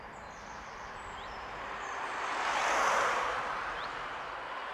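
Rushing engine noise with a low rumble underneath, swelling to a peak about three seconds in and then easing off. A few short, high chirps sound over it.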